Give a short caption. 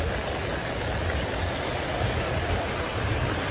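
Steady hiss of rain falling on a wet street, with a low, uneven rumble of traffic underneath.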